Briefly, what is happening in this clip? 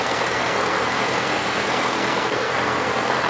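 Cessna Cardinal RG's four-cylinder Lycoming aircraft engine being started for its ground run after an oil change. The starter cranks with rapid regular pulses.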